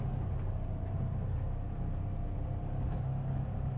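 A vehicle's engine runs at a steady, even drone, heard from inside the cab while it drives over rough pasture, with a couple of faint knocks.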